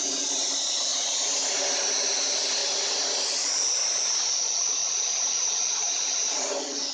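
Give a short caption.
Compressed-air blow gun hissing steadily, blowing the metal chips down into the cylinder bore while it is being cut. Under it, the Van Norman 777S boring bar runs with a steady hum.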